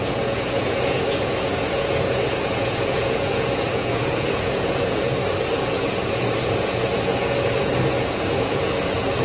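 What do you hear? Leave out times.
Water running steadily into a bathtub, an even rushing sound, with a faint steady hum underneath.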